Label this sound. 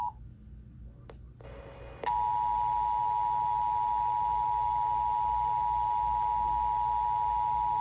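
alert tone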